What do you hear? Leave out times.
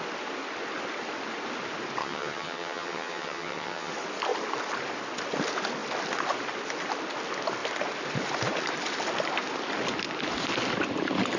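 A mountain creek running steadily over rocks.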